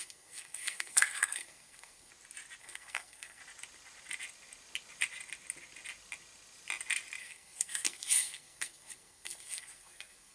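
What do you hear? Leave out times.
Irregular light clicks and clinks of a small wire fishing rig's snap swivels, beads and spinner blade being handled and clipped together on a tabletop, with short bursts of scratchy rustling.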